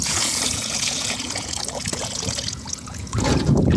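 Water poured out of a green plastic container into shallow paddy water, a steady splashing hiss. It turns to louder, choppier sloshing and splashing for the last second or so as the container is dipped into the water.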